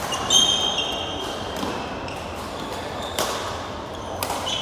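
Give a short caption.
Badminton rally.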